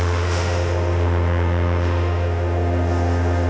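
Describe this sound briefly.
Paramotor engine and propeller running steadily at constant power.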